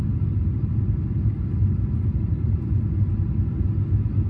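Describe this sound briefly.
Steady low rumble inside the cabin of a Boeing 777-300ER descending on approach with flaps extended: the GE90 engines and the airflow over the wing, with a faint steady whine above it.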